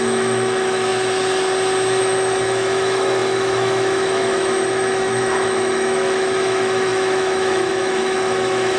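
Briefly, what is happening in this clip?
A steady machine drone with a constant pitched whine over a noisy hiss, unchanging throughout.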